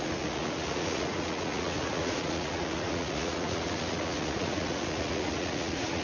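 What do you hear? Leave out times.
Steady rush of a waterfall and rocky stream cascading over boulders.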